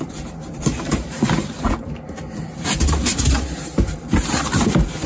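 Cardboard box flaps being pulled open and folded back, scraping and rustling, with irregular knocks as the box is handled. The sharpest knock comes near the end.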